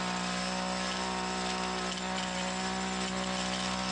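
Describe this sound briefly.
Small two-stroke engine of a gas edging tool running at high revs.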